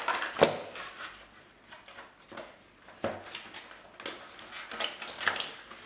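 Cardboard packaging being handled: a cardboard insert tray and box flaps rubbing and scraping against the box, with scattered sharp clicks and knocks, the loudest about half a second in.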